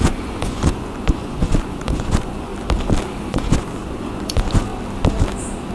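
A run of soft, irregular knocks or taps, about three a second, over a faint steady low hum.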